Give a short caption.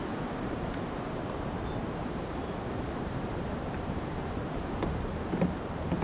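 Steady rush of the Kootenai River's falls and rapids.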